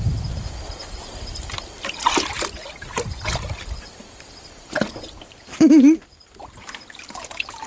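Water splashing and sloshing in a galvanized stock tank as a dog wades and paws at it, with a run of sharp splashes in the first half. About six seconds in, a short, loud, wavering voice sound stands out above the water.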